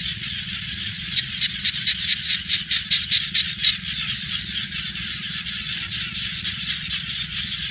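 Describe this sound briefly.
A dense chorus of frogs calling from flooded rice fields, a continuous high trilling mass.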